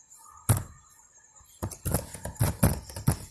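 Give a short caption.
Typing on a computer keyboard: quick runs of keystrokes.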